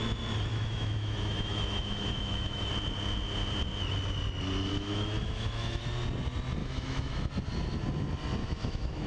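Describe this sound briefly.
Motorcycle engine running at highway speed, rising in pitch several times as the bike accelerates, over a steady rush of wind and road noise.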